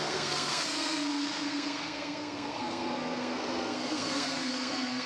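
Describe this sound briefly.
A Renault RS01's twin-turbo V6 race engine idling steadily while the car stands in the pit box.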